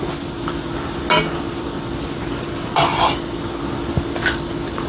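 A kitchen utensil clinking against a pan three times, about a second and a half apart, the first two loudest, while food is layered into it. A steady low hum runs underneath.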